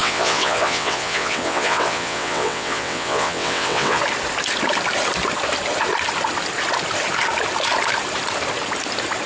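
Water splashing and dripping in a plastic basin as hands grab and lift carp in it: a run of small irregular splashes.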